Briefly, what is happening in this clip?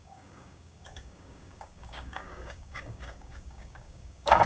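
Small screwdriver turning screws into a metal 2.5-inch drive caddy holding an SSD: faint scattered clicks and scrapes of metal on metal.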